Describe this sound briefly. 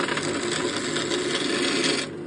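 Wood lathe running while a hand-held turning tool cuts a spinning wooden grip blank: a steady motor hum under a rough scraping of the cut.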